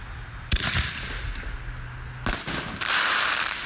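Consumer canister shell fired from a mortar tube: a sharp bang from the lift charge, then a second bang about a second and three quarters later as the shell bursts, followed by about a second of hissing crackle. The first bang is the loudest.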